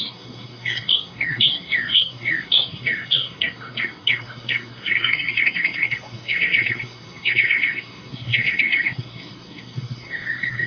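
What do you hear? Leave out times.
Songbirds singing.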